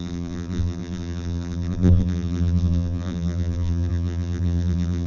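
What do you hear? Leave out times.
Low, steady rumble with a wavering hum, like a vehicle engine running slowly.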